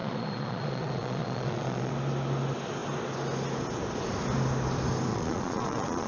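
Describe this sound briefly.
Heavy diesel trucks driving past one after another: engine drone and tyre roar, the engine note stepping up and down in pitch.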